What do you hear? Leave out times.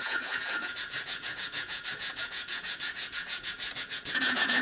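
Sandpaper rubbing on a wooden hatchet handle in fast back-and-forth hand strokes.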